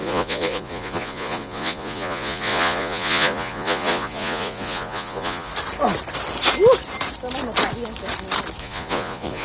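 Sneakers stepping, scuffing and planting on crusty frozen-lake ice, making a rapid, irregular string of sharp clicks and crunches. A few brief vocal sounds come in near the start and again around six and a half seconds in.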